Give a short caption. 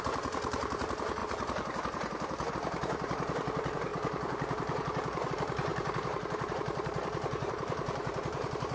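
Small diesel engine running steadily under load with a fast, even knocking beat, driving a flywheel chaff cutter as bundles of green fodder are fed in and chopped.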